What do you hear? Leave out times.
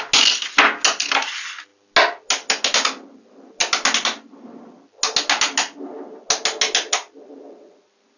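Small magnetic balls clicking sharply against each other in quick irregular clusters as they snap together and are handled, with short pauses between the bursts.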